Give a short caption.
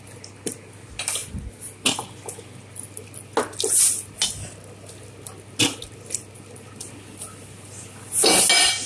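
A utensil clanking and scraping against a metal cooking pot while chunks of vegetables are stirred into simmering broth. There are scattered knocks.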